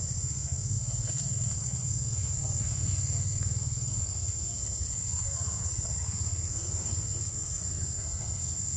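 Steady high-pitched insect chorus, one unbroken drone, with a low rumble beneath it.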